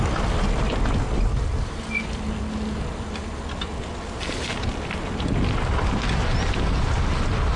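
Wind buffeting the microphone of a Stromer ST2 speed pedelec being ridden: a loud, low rumble that eases for a few seconds in the middle before building again.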